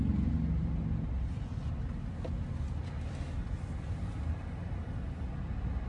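Steady low rumble of an SUV heard from inside its cabin, engine and road noise with no other distinct event.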